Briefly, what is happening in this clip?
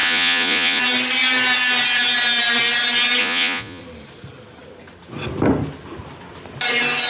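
Angle grinder with a sanding disc running and sanding wood: a steady motor whine under the harsh rasp of abrasive on wood.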